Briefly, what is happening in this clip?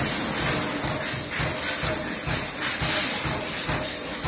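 Trumpf Trumatic 500 CNC punch press punching sheet metal.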